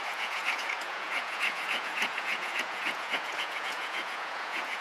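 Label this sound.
knife scraping wood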